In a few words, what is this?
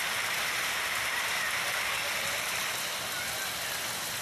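rain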